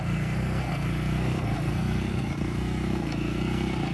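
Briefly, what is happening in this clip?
The small gasoline engine of an airless line-striping machine running steadily while it sprays paint onto a curb.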